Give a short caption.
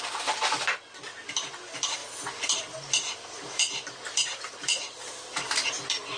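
Kitchen knife chopping an onion on a plastic cutting board.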